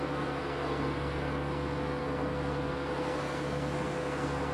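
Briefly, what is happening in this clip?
TMR feed mixer wagon running and mixing a load of silage and grain ration, a loud, steady mechanical drone with a constant hum.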